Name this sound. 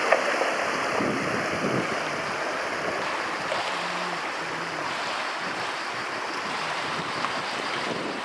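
stream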